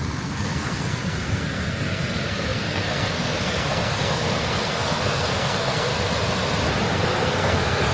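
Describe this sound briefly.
Jemez River rushing over rocks and pouring through the travertine of Soda Dam.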